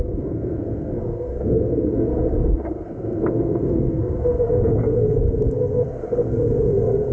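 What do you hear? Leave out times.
Muffled underwater sound picked up by a camera held under shallow sea water: a steady low rumble of moving water with a dull hum, broken by scattered light clicks and knocks.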